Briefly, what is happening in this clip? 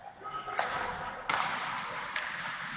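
Ice hockey rink sound: a steady hiss of arena noise with sharp taps and thumps from sticks and puck. The sound steps up abruptly a few times.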